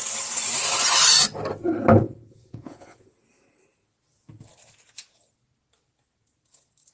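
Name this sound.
faucet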